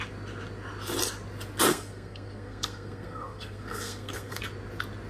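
Close-miked eating sounds: sauce-soaked strips of spicy eggplant lifted and drawn into the mouth, with scattered short wet clicks and smacks.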